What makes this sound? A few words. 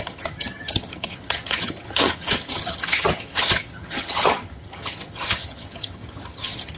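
paper tearing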